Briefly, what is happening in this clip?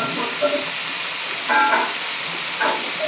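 Onions, peppers and citrus wedges sizzling steadily in a hot enameled Dutch oven, under a piece of pork.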